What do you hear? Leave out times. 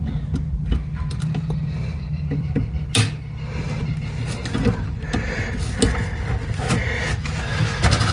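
Light metallic clicks and scraping of snap ring pliers working a snap ring onto a motorcycle brake pedal's pivot pin.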